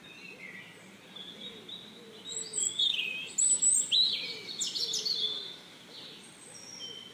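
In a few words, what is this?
bird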